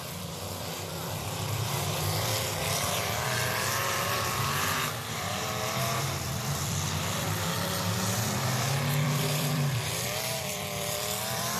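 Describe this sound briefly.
V8 off-road derby cars' engines revving hard, several at once, their pitch rising and falling over and over as they spin and push across the dirt arena.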